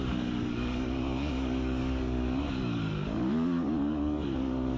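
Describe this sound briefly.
Dirt bike engine under hard riding, heard close from on board: the pitch climbs and drops over and over as the throttle is opened and shut through the corners and straights.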